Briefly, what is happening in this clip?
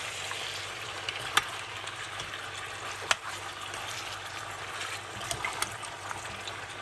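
Goat meat sizzling in hot oil in an enamelled cast-iron Dutch oven, with scattered clicks and knocks of a metal spoon against the pot as the meat is stirred.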